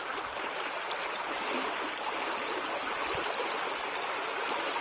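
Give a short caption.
Steady rush of a stream's running water.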